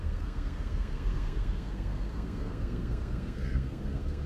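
Road traffic: vehicles running past with a steady low rumble, and an engine note standing out from about three seconds in.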